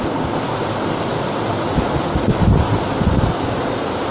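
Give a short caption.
Chalk writing on a classroom blackboard over steady room noise.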